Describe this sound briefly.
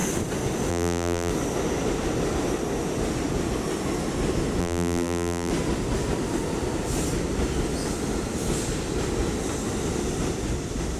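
NYC Subway R62A 7 train running along the platform, steel wheels rumbling steadily on the rails with some clickety-clack.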